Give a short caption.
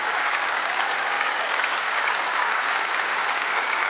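Large concert audience applauding steadily, a dense clapping that holds its level throughout, with a few short calls rising above it.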